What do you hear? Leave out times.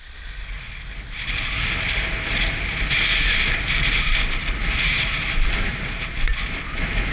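Wind buffeting an action camera's microphone while snowboarding.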